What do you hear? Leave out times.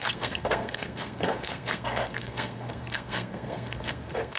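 Thick glossy slime squeezed and kneaded by hand, giving off a run of sharp, wet clicks and crackling pops as air pockets in it burst.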